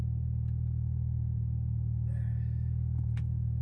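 Chrysler 300's engine idling steadily shortly after a cold start: a low, even rumble heard from inside the cabin. A brief rattle comes about two seconds in and a sharp click a second later.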